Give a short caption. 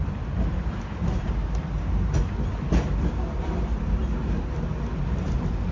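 Tram running on rails.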